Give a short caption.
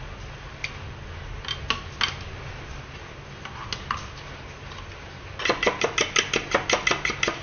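A spoon clinking against a bowl now and then while yogurt is added to ground mint-and-coriander paste.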